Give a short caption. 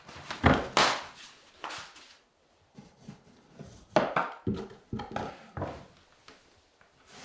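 Hands-on work in a small room: irregular knocks and thunks.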